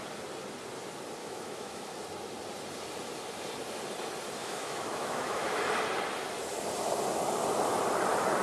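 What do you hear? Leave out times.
Ocean surf on a beach.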